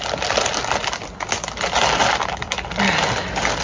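Crinkling plastic of a dog-treat bag as it is gripped and pulled at by hand to tear it open, an uneven run of small crackles.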